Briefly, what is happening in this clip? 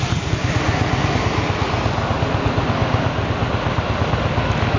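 Wright R-3350 radial piston engines of a Lockheed L-1049 Super Constellation running on the ground during engine start-up, a loud deep rumble with exhaust smoke from the newly started engines.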